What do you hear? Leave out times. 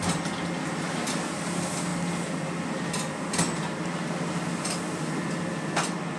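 Boat's engine droning steadily, heard inside the wheelhouse, with scattered sharp knocks and rattles over it.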